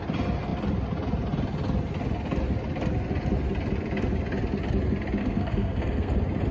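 Steady low rumble with a faint hum underneath: background noise of a large factory workshop hall.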